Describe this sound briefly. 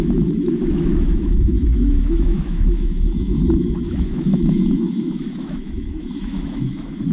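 Steady low underwater rumble of water, recorded with the microphone submerged, with faint scattered ticks and clicks over it.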